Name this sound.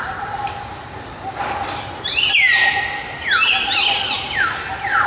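animal call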